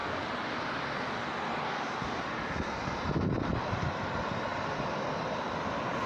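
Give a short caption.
Road traffic going round a roundabout over a steady hiss.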